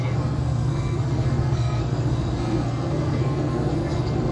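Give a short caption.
Metra bilevel commuter train rolling past.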